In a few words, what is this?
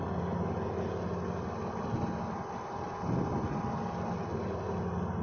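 forklift engine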